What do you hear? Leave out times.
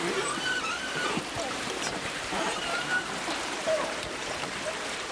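Steady rushing noise of water from a canoe-trip video's soundtrack, played over a hall's speakers.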